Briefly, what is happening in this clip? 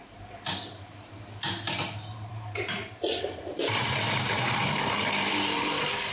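Water in a small glass aquarium: a few irregular sharp splashes and clicks.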